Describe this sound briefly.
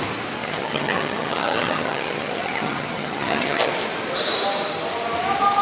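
Dodgeball game on a wooden sports-hall court: players shouting and calling out over one another, with balls bouncing and thudding on the floor now and then, all echoing in the large hall.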